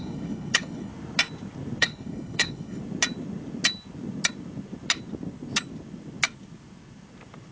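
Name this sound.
metal clinks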